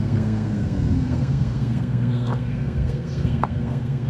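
A steady low engine hum, as of a motor vehicle running close by, with a few faint short chirps in the middle and later part.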